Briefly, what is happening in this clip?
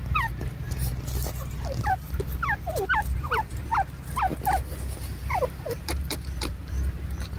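Grey francolin giving soft, quick, falling squeaky notes in irregular runs while it forages, over a low steady rumble.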